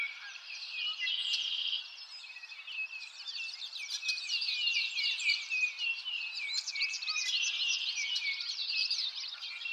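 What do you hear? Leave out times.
Several songbirds chirping and trilling at once, a dense, continuous chorus of quick high calls that swells and eases.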